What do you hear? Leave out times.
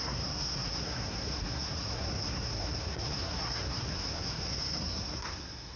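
Steady high-pitched insect drone over a low rumble.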